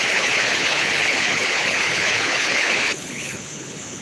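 Steady rushing of river water, an even hiss that drops abruptly to a quieter, softer hiss about three seconds in.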